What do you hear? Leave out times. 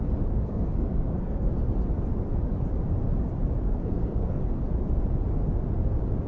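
Steady, unbroken rumbling noise, deep and even like brown noise, with no tune or rhythm: the masking sound bed a subliminal track hides its affirmations under.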